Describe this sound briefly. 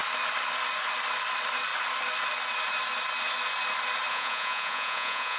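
Starter motor cranking the Mitsubishi Lancer Evolution X's brand-new 4B11T four-cylinder with the spark plugs out, spinning it evenly without firing to build oil pressure.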